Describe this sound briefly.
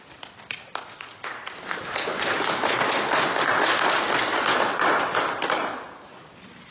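Congregation applauding.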